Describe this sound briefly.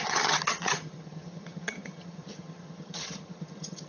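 Clear plastic lid being pried off a takeaway soup bowl.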